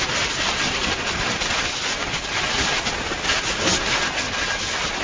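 SWIWIN 300 model jet turbine running on test: a rushing exhaust roar that rises and falls in strength, with a thin, high-pitched whine over it.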